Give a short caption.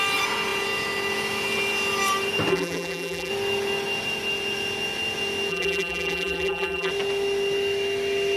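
Edge banding machine running: a steady, loud machine whine with one strong tone and many overtones from its high-speed trimming and scraping units.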